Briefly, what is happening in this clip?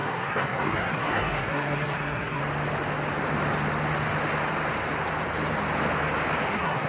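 Choppy, wind-whipped lake waves breaking on the shore: a steady, unbroken rush of surf. A low steady hum sits underneath for a stretch in the latter half.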